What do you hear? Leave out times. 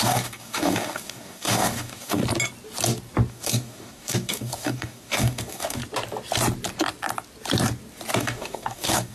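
Hands squeezing and kneading slime, making a run of sticky clicks and little pops as air pockets burst.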